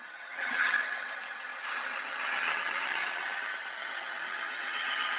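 Radio-controlled model construction machines running, with a steady, high-pitched whine of electric motors and gearing, and a short sharp hiss about one and a half seconds in.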